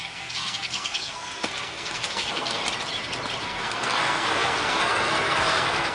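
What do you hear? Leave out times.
Outdoor ambience with birds chirping in the background.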